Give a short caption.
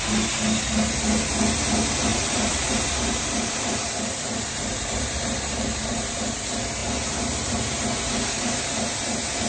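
10 hp maize feed grinder running steadily while grinding corn into poultry feed: an even rushing whirr of grain being milled over a steady low machine hum.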